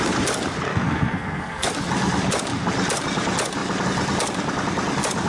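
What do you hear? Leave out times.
Single gunshots at irregular intervals, about ten in all, over the steady noise of a moving armoured vehicle's engine and road rumble.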